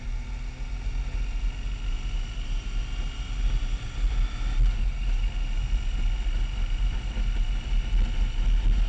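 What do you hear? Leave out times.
Motorcycle riding and accelerating.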